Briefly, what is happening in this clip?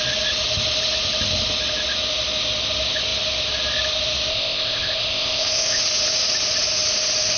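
TIG welding arc on carbon steel pipe during the root pass, the torch cup walked along the groove.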